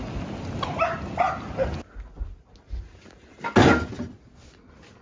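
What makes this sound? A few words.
dog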